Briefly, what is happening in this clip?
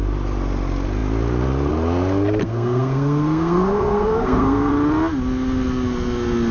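Kawasaki ZX-10R's inline-four engine running low.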